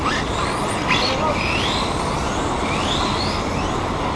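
Radio-controlled drift cars' motors whining in short rising glides, several times, as the cars accelerate around the course, over a steady background hiss.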